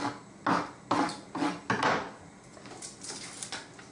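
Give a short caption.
Kitchen utensils clattering as a knife, chopping board and dishes are handled to prepare an onion.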